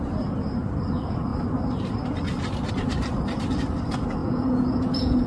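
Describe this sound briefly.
Outdoor ambience: a steady low rumble.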